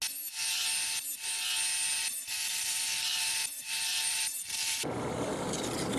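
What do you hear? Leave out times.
Table saw running and cutting cast acrylic sheet in a series of short cuts, a steady whine under the rasp of the blade through the plastic, with the sound changing abruptly between cuts.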